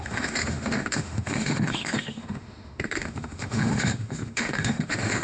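Unglazed terracotta kulhad cups clinking and clattering against one another as a hand rummages through a bag of them, with a short lull partway through.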